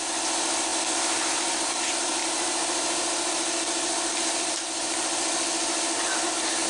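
Shop air compressor running steadily: a pulsing hum with a hiss over it.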